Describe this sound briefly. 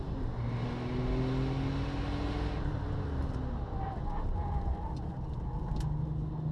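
Porsche 997 Turbo's twin-turbo flat-six through a Cargraphic exhaust, heard from inside the cabin while driving hard on track, its note repeatedly rising and falling as it pulls through the revs and changes gear.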